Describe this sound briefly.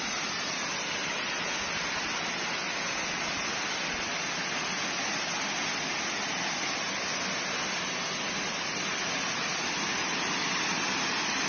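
Waterfall rushing with a steady roar that grows gradually louder.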